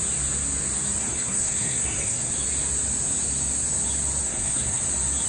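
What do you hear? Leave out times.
A steady, high-pitched insect chorus drones throughout, with a few short bird chirps now and then and a low hum underneath.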